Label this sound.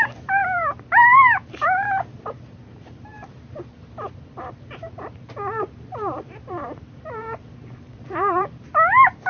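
puppy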